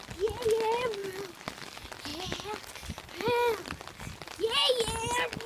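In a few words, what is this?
rain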